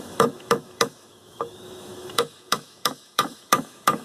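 Small hammer striking a wooden beehive frame, nailing it together, with sharp blows about three a second. A short run of strikes, a pause of over a second, then a second run of about seven strikes.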